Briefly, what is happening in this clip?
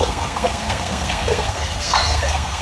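Small stream trickling and flowing steadily.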